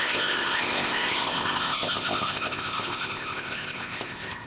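Remote-control toy sports car's electric motor whining as its tyres run over dirt, loudest about a second in as it passes close and fading as it drives off toward the ramp, dropping off sharply near the end.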